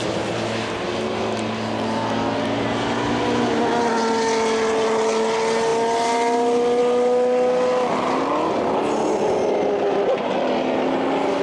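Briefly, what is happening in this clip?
Engine of a classic sports-prototype race car running at high revs.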